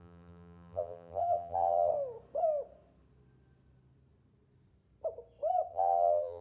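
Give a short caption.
Male spotted dove cooing.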